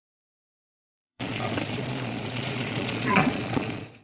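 Boiled ravioli frying in butter in a skillet: a steady sizzle that starts abruptly about one and a half seconds in.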